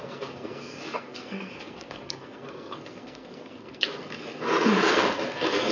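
Close-up eating sounds from a large hamburger in a paper wrapper. Soft chewing and small mouth clicks at first, then from about four and a half seconds in, louder crinkling of the wrapper as the burger is squeezed and bitten into.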